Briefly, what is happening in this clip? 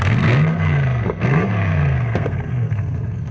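A hot rod's engine accelerating hard.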